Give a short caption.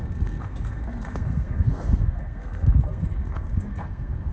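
Footsteps on a dirt trail strewn with twigs and dry leaves, a series of uneven knocks and crunches.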